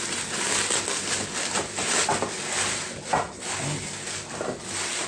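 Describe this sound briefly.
Plastic cling film crinkling and rustling as it is stretched and pressed over a glass bowl of bread dough by hands in disposable plastic gloves.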